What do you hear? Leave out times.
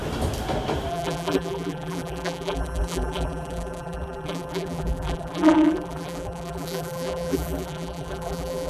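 Onboard running sound of a Hankyu 7300 series electric train: a steady rumble of the wheels on the rails.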